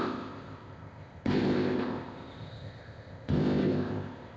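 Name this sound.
ball bounce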